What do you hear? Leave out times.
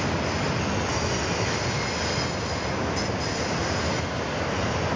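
Canadian Pacific double-stack intermodal freight train rolling by, a steady rumble of railcars on the rails with a faint, high wheel squeal.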